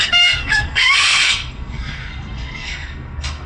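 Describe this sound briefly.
Sulphur-crested cockatoo squawking.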